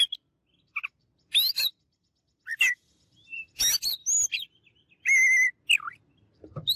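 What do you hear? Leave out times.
Oriental magpie-robin singing: a loud, varied string of short whistled and scratchy phrases, some sweeping up or down in pitch, broken by brief pauses.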